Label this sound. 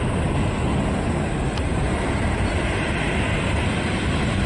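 airplane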